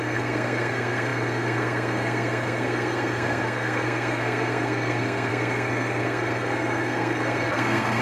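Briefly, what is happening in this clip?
Steady low machine hum in a metal shop.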